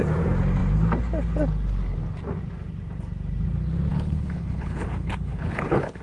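Motorcycle engine running at low revs, a low steady drone that dips a little midway and falls away near the end.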